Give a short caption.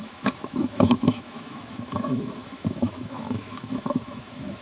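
Young macaque chewing lotus seeds: irregular crunching and small sharp clicks in uneven bouts, with short pauses between them.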